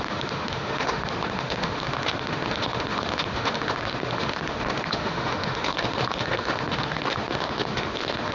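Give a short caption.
Steady rain falling, heard as a dense, even crackle of many drop hits that does not let up.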